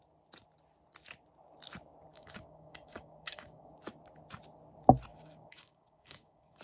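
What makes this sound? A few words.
slime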